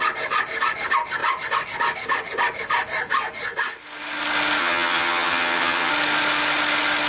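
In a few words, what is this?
woodworking tools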